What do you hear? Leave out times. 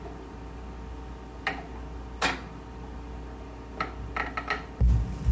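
Gradiente Garrard S95 automatic record changer running its change cycle.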